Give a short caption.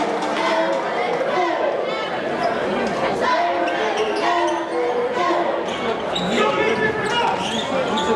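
Spectators' voices and chatter filling a gymnasium during a basketball game, with a basketball bouncing on the hardwood court.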